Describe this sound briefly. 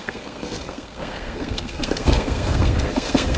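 Mountain bike rattling over a rough, rocky trail: tyres on stones and the chain and frame clattering continuously.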